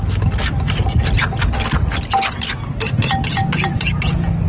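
Wooden pestle pounding green papaya salad in a clay mortar, a quick run of knocks several times a second, with a metal spoon clinking and scraping against the mortar in the second half as the salad is mixed.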